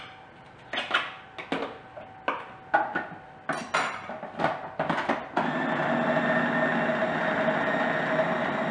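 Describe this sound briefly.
Food processor motor running steadily with its plastic blade cutting lard into flour for pastry.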